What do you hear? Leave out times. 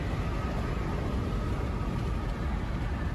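Steady road and engine noise inside the cab of a 2001 Ford E-350 camper van cruising at highway speed.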